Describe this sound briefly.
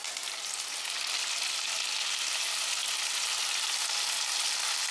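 Sliced onions and curry leaves sizzling in hot oil in a pan, stirred with a wooden spatula.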